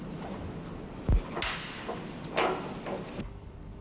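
Steel tools being handled at a hydraulic bolt-tensioning jack on a large diesel engine's stud: a dull knock about a second in, then a sharp ringing metallic clink, and a fainter clink a second later.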